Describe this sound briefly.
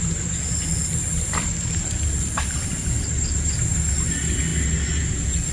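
Farm-field ambience.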